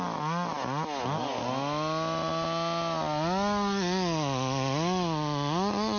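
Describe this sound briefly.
Stihl 044 two-stroke chainsaw running at high revs and cutting wood. Its pitch dips and recovers again and again, and falls back low a few times.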